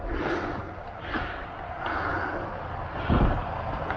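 A dog climbing up into a car: soft rustling and breaths, with one dull thump a little after three seconds as it lands inside.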